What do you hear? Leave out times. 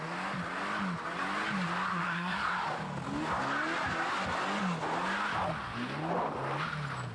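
Ferrari 328 GTB's V8 engine driven hard, its pitch rising and falling again and again as it revs up and drops back through the gears.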